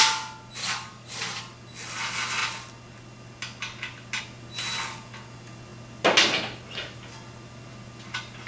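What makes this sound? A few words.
impact wrench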